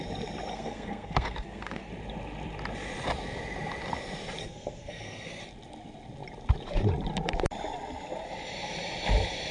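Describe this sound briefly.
Muffled underwater noise picked up through a camera housing.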